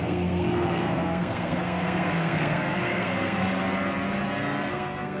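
Stock car race engines from Bomber-class cars running at speed on a short oval, a loud steady drone whose pitch shifts slightly as the cars circle.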